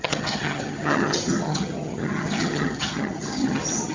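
Low, indistinct voices of a seated audience, with a few small knocks and rustles.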